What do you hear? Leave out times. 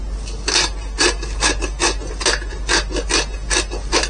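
Hand pepper mill grinding black peppercorns.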